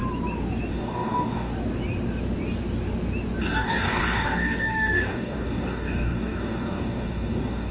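A rooster crows once, faintly, about four seconds in, a held call of about a second and a half. Faint short high chirps repeat behind it throughout.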